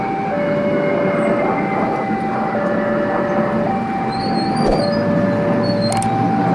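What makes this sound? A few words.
level crossing alarm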